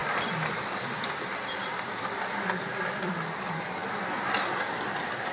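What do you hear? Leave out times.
OO gauge model train running along the track: a steady hum from its small electric motor and the rumble of its wheels on the rails, with a few faint clicks.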